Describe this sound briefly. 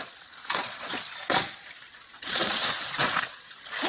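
Oil palm fronds being pruned: irregular cutting strikes mixed with the rustle and crackle of stiff, dry fronds being hacked and pulled away.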